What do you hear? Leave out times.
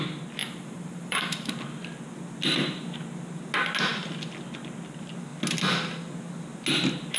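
Torque wrench being worked on a car wheel's lug nuts.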